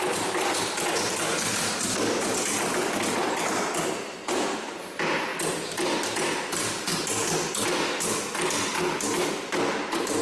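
Hammers striking timber in the building of a wooden king boat: many overlapping knocks and thuds in an irregular stream, several a second.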